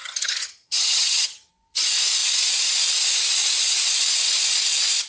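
Aerosol spray paint can: the mixing ball rattles as the can is shaken, then the spray hisses in three bursts, a short one, a long one of about three seconds, and another short one near the end.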